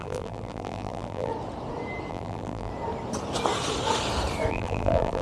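Dogs at distant kennels barking on and off, faint, with a bird chirping briefly.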